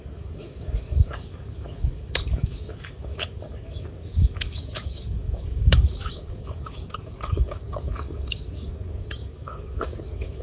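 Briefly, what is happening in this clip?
A person chewing and slurping a mouthful of instant noodles, with many wet clicks and smacks of the mouth and soft irregular thumps.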